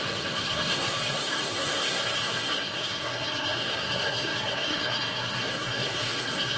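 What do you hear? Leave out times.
Power tool running steadily on wood with a constant whine; a high hiss drops out and comes back several times as the tool's contact with the wood changes.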